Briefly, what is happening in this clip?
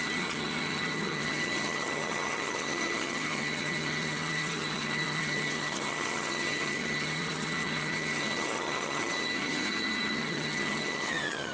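Sanitaire S675 upright vacuum cleaner switched on with a click and spinning up to a steady high motor whine as it cleans carpet.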